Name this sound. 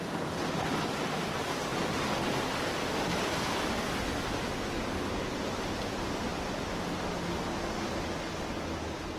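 boat engine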